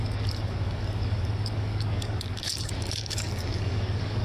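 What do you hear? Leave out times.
Scattered sharp metallic clicks and rattles of fishing pliers and a crankbait's hooks while a smallmouth bass is unhooked.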